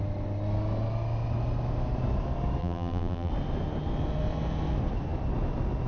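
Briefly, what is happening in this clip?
Honda CBR650R inline-four engine under way on a test ride, under a heavy rush of wind noise.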